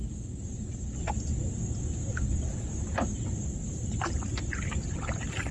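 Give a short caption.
Canoe being paddled on calm water: a faint low rumble with scattered light clicks and knocks of paddle and water against the hull.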